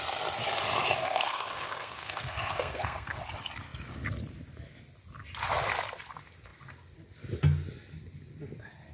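Water poured from a jug into a metal pot of peeled bananas and pumpkin, splashing onto the food and trailing off about three and a half seconds in. Later come a brief rushing sound and a short low sound.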